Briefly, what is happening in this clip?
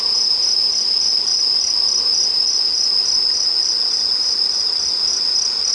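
Crickets chirping.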